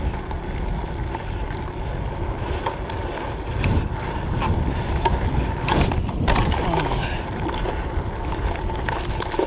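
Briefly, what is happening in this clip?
Mountain bike on a dirt singletrack filmed from an action camera on the bike or rider: continuous rumble and rattle of tyres, frame and drivetrain over the rough trail.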